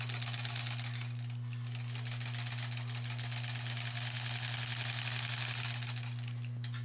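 Sewing machine stitching through quilt fabric in one continuous run of rapid needle strokes. It gets louder in the middle and stops about six seconds in.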